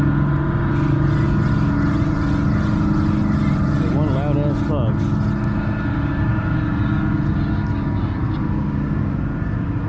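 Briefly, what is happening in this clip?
Diesel engines of a tugboat passing close by: a steady low drone over a deep rumble.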